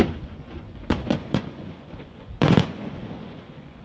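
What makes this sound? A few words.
fireworks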